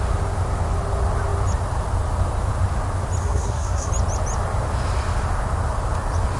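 Outdoor ambience: a steady low rumble, with a bird giving a quick run of about six short high chirps around three to four seconds in.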